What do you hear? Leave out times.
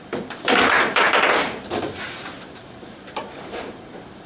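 Table football (foosball) play: sharp knocks and clacks of the ball being struck by the rod figures and hitting the table walls.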